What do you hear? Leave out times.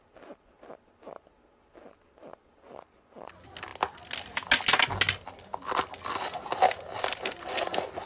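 Close-up biting and chewing of cornstarch chunks.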